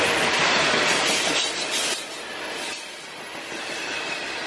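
Covered hopper cars of a CSX freight train rolling past at close range, steel wheels running on the rails in a steady loud rumble. The noise drops sharply about two seconds in and carries on more quietly.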